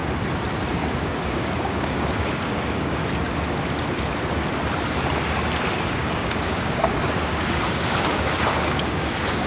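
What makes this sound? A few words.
water waves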